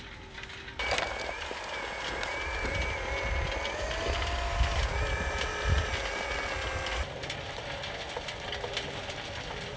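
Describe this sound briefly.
Scale RC gold-mining trommel running: small electric gear motors and a chain drive turn the steel screening drum and conveyor belt, with dirt and rocks rattling through.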